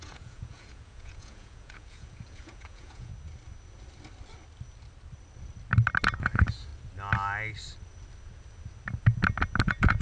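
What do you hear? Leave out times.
Scale RC rock crawler clambering up a granite crack.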